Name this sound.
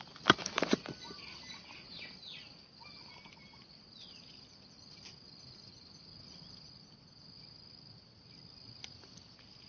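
footsteps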